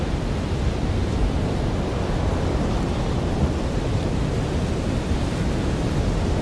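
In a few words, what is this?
wind and sea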